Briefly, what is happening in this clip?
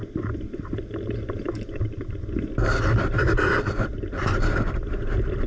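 Heard from underwater in a clear river pool.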